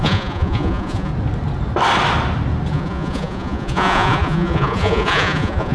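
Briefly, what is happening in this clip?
Plastic engine-bay parts being handled over the engine: a series of knocks, clunks and scraping rustles.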